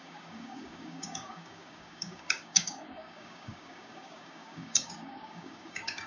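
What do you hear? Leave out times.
Computer keyboard keys clicking in a dozen or so uneven keystrokes as text is typed.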